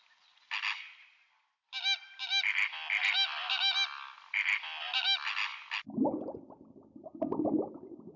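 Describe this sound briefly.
A flock of flamingos honking in repeated loud bursts.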